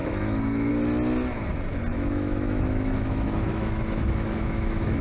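Zongshen RX3 single-cylinder motorcycle engine, fitted with a 300 cc big-bore piston kit, pulling hard under acceleration. Its pitch rises, dips briefly about two seconds in, then climbs again, over a low rumble of wind.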